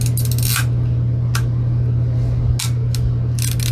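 Sharp mechanical clicks from a Braun-made Wittnauer 35 mm rangefinder camera being worked by hand, film advance and shutter release. Two clicks, about two seconds apart, are louder than the rest.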